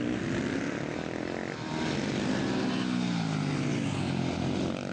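Several supermoto racing motorcycles running hard together, their engine notes rising and falling in pitch as they accelerate and slow, with one long drop in pitch around the middle.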